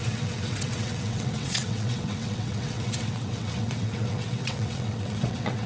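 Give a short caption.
Chef's knife slicing an onion on a wooden cutting board.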